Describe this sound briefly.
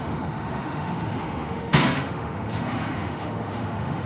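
Steel reinforcing bars clattering as they are pulled off a car's roof rack and dropped onto a pile: three longer rattling bursts and one sharp metallic clank, over a steady hum of road traffic.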